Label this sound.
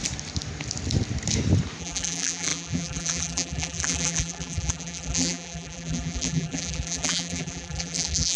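plastic wrap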